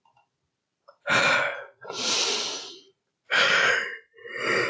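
A person breathing audibly, four breaths out in the space of about four seconds, the third the loudest.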